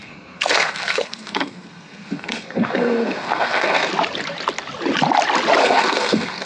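Double-bladed kayak paddle dipping and splashing in slow creek water, with strokes from about two and a half seconds in. A sharp knock comes about half a second in and a click shortly after.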